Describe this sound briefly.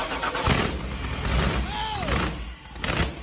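A 408-cubic-inch stroker LS V8 in a Chevrolet Silverado burnout truck firing up for the first time and running loud.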